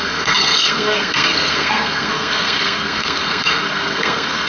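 Metal spoon stirring green beans and shrimp in a stainless steel frying pan, clinking sharply against the pan three times, about half a second, a second and a half and three and a half seconds in, over a low sizzle of the sauté.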